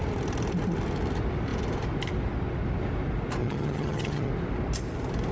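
Banknotes being handled at the bill slot of a subway ticket and card-reload machine: about four short sharp clicks over steady background noise. The machine is refusing a bill.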